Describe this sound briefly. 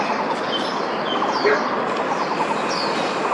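Birds chirping and calling repeatedly.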